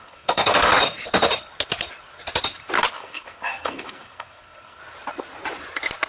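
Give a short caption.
A steel punch struck against a worn bushing inside a metal starter/generator end housing to work it out. Sharp metal clicks and taps come first.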